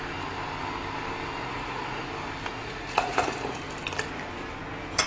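Boiling water poured in a thin stream from a kettle into an enamel pot of water, a steady quiet trickle with a few light clinks of kitchenware in the second half.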